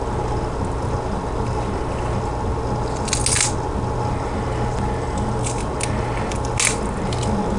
Sound effects > Natural elements and explosions
GOREBone-Blue Snowball Microphone, MCU Breaking Bones, Simulated Using Celery Sticks Nicholas Judy TDC
Bones breaking. Created using breaking celery sticks.
Blue-brand, bone, crack, foley